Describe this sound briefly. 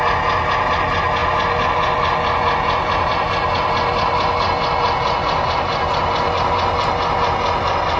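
Model diesel locomotive's sound decoder playing a steady diesel engine sound through its small speaker as the engine slowly shoves a boxcar.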